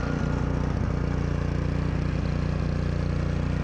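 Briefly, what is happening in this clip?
Honda GCV190 single-cylinder overhead-cam engine on a pressure washer, running steadily with its cleaned carburetor, the pump spraying water from its open outlet.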